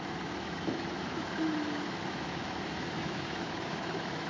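Super 8 film equipment running: a steady motor whir with a fast, even rattle of the film transport.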